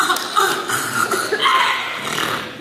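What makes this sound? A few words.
crowd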